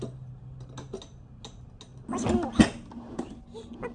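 Glass wine bottles knocking and clinking against each other and a metal wine rack as they are laid in: a few light taps, then a louder clatter a little past halfway.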